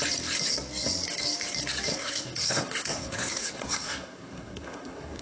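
A fork scraping and clicking against a stainless steel bowl as it mixes egg yolks, grated pecorino and black pepper into a thick paste. The scraping eases off about four seconds in.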